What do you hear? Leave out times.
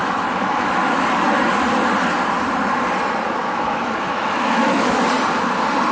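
Steady vehicle traffic noise, swelling and easing a few times as vehicles pass.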